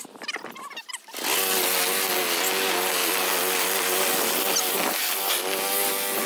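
Walk-behind gasoline lawn mower's small engine running steadily while cutting grass. It comes in about one and a half seconds in, after some scattered rustles and knocks.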